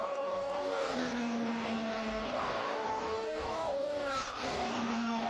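Formula 1 car passing at speed, its 1.6-litre turbocharged V6 engine note stepping down in pitch and climbing again as it changes gear.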